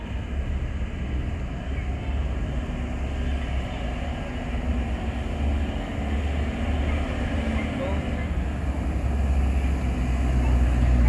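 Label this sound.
street ambience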